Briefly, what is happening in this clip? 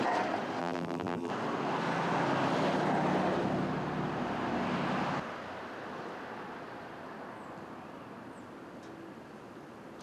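Street traffic: vehicles passing one after another, each engine and its tyre noise swelling and fading.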